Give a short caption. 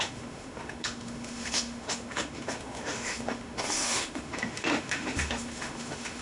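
Close-up mouth sounds of a person eating Chapagetti black-bean noodles and cabbage kimchi.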